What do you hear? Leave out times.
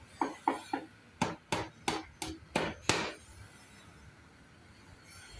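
Claw hammer striking nails into the wooden seat boards of a chair.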